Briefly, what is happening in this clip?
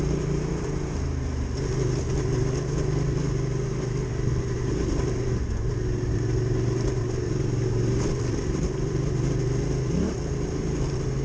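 Adventure motorcycle engine running steadily while riding a trail, its pitch stepping up and down a little now and then with the throttle.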